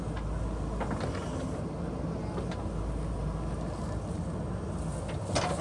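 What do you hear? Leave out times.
JCB 3DX backhoe loader's diesel engine running steadily under load as the backhoe digs. A few sharp knocks and clatters of the bucket and stones against rock come through.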